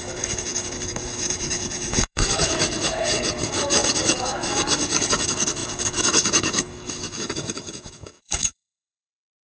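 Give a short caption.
Stylus drawing on an iPad screen: soft, uneven scratching and rubbing strokes.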